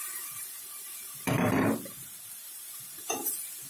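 Kitchen utensil and bowl clinking against a frying pan as beaten egg is poured in and stirred: one loud ringing clink about one and a half seconds in, then a short lighter click near the end.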